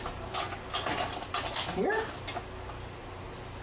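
A few light clicks and rustles of a small cable bundle being picked up and handled, then a drawn-out spoken "here" about halfway through.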